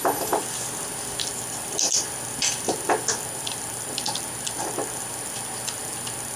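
Plastic Lego bricks clicking and clattering as pieces are handled and pressed together, in a string of small sharp clicks. The loudest is a quick pair of clicks about one and a half seconds in.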